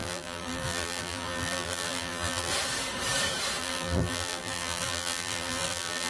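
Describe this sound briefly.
Aluminium Briggs & Stratton 5 hp engine block rubbed by hand on sandpaper on a flat bench, a continuous scraping rasp of the cylinder deck against the abrasive. The deck is being lapped flat because it was poorly machined and warped, so that the head gasket will seal.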